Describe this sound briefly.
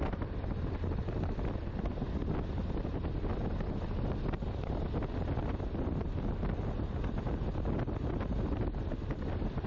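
Wind buffeting the microphone of a motorcycle moving at road speed: a steady, unbroken low rush of air and road noise.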